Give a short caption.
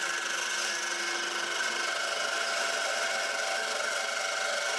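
Miter saw with a 2 hp motor on speed control, its blade at about 1500 RPM, cutting through 3-inch square steel tube with a 3/16-inch wall: a steady grinding with ringing tones.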